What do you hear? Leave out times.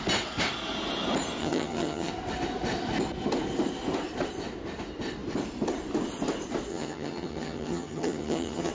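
An R160B Siemens subway train pulls into the station and rolls past, its wheels rumbling and clacking over the rail joints. A thin whine falls in pitch as the train slows toward a stop.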